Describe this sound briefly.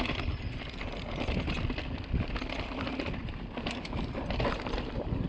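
Canyon Spectral full-suspension mountain bike ridden fast down a dirt and rocky singletrack: tyres rolling and crunching over dirt and rocks, with frequent knocks and rattles from the bike, over a steady rumble of wind on the microphone.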